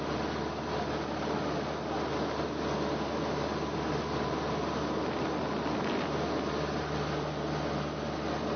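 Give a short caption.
Aermacchi MB-308 light aircraft's piston engine and propeller running at takeoff power through the takeoff roll and climb-out, heard from inside the cockpit: a loud, steady drone.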